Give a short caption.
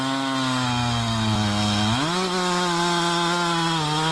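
New Husqvarna 372XP two-stroke chainsaw at full throttle, its chain cutting through a 30-inch oak log.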